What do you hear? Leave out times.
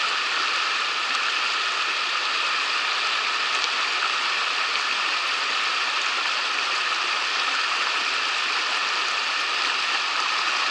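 Shallow, rocky river rushing over riffles: a steady, even rush of water.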